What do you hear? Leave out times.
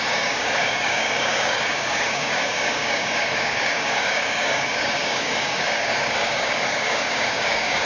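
Hair dryer switched on and blowing steadily over wet watercolour paper to dry the paint.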